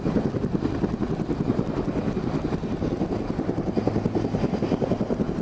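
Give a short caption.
Search-and-rescue helicopter hovering close overhead: loud, steady rotor chop and engine noise.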